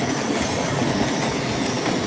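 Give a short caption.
OO-gauge Bachmann J94 saddle-tank model locomotive hauling a rake of wagons along the track, making a steady running noise from its motor and the wheels on the rails.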